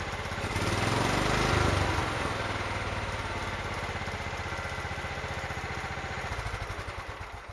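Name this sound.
lawn mower engine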